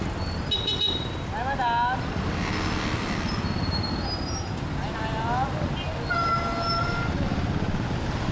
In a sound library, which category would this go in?
Soundscapes > Urban